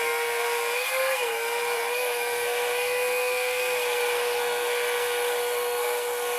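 A small electric motor or power tool whining at a steady high pitch, wavering briefly, then winding down with a falling pitch near the end.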